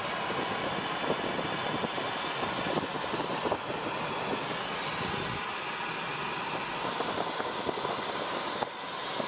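Steady rush of airflow over an engineless Duo Discus glider's canopy and fuselage in a fast straight glide, heard from inside the cockpit as an even, loud hiss.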